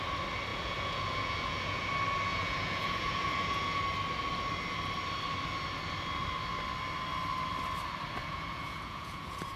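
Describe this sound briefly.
Boeing B-52 Stratofortress taxiing on its eight Pratt & Whitney TF33 turbofans at low power: a steady high-pitched whine over a deep rumble.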